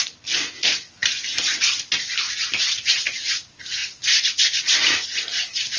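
Hands rubbing after-shave onto a freshly shaved face and neck: a run of short, irregular rubbing strokes on skin with a few sharper pats.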